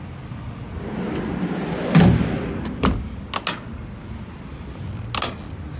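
Rear under-tray trundle drawer sliding shut on its metal runners, ending in a loud clunk about two seconds in, followed by a few sharp metallic clicks and knocks.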